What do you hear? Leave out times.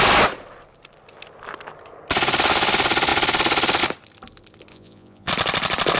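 Three full-auto magazine dumps from 9mm submachine guns, each a fast unbroken string of shots.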